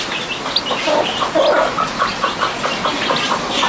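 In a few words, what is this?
chicken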